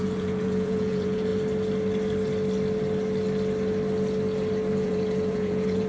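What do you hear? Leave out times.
Reef aquarium pumps humming steadily, with the hiss of moving water.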